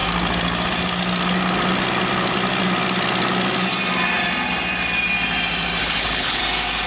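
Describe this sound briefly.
Ferguson TED20 tractor's four-cylinder engine running steadily as it drives a circular saw bench. The saw blade cuts through logs several times, each cut adding a rasping, higher sound over the engine that comes and goes.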